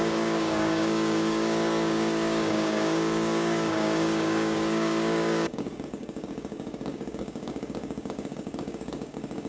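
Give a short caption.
Saito FG-19R3 three-cylinder four-stroke petrol radial model engine running on a test stand and swinging a wooden propeller. It is still being run in and its running is uneven.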